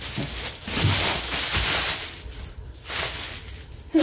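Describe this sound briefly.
Plastic bubble wrap rustling and crinkling as it is pulled off a hardcover book.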